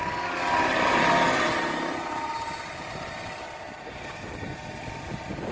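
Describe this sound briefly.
Radio-controlled scale Bell UH-1 model helicopter flying past.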